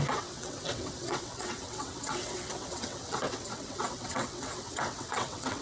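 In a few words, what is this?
screwdriver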